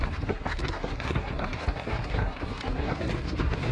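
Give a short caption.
Wind buffeting a worn camera's microphone while the wearer runs, with quick footsteps on a dirt and gravel path.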